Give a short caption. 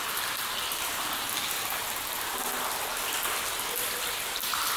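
Water drops falling in a cave: a dense, steady patter of drips with frequent short pitched plinks of drops landing in water.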